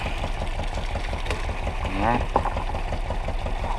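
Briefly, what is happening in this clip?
Fishing boat's engine idling with a steady, rhythmic low throb.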